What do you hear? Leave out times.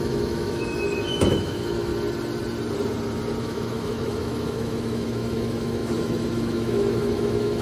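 The hydraulic power unit of a car scrap baler (an electric motor driving a hydraulic pump) running with a steady hum.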